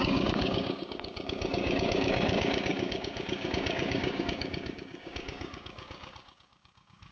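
An 8 hp single-cylinder diesel engine driving an irrigation water pump, running steadily with a rapid, even thudding beat. It fades away over the last few seconds.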